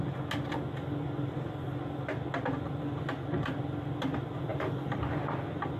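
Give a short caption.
Irregular light clicks and ticks of a screwdriver turning the wire terminal screws on a solar charge controller, snugging them down, over a low steady hum.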